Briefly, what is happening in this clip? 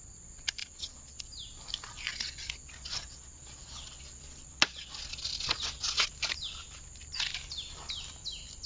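Dry bamboo husks and leaf litter being handled.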